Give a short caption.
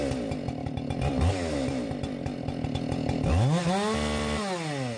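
Ported Husqvarna 576XP two-stroke chainsaw with a dual-port muffler and 28-inch bar.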